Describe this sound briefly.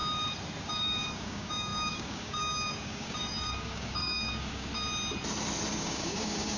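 Concrete mixer truck reversing.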